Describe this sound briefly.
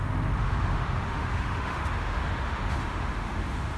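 Steady outdoor background noise: a hiss of road traffic with a low rumble from wind on the microphone.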